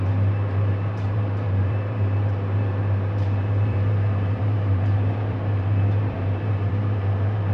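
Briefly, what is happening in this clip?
Rába-Steiger 250 articulated tractor's six-cylinder diesel engine working under load while pulling a subsoiler.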